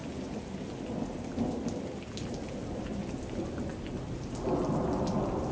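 Heavy rain pouring down in a mountain storm, with a low rumble under it and scattered drop ticks. About four and a half seconds in it grows louder and fuller as the rain drums on the roof and windows of a cable-car cabin.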